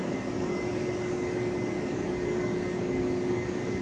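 Taiwan Railway push-pull Tze-Chiang Express passenger coaches rolling slowly past: a steady rumble with a constant mid hum and a thin high whine.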